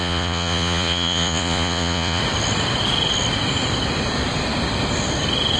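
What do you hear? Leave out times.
Insect chorus.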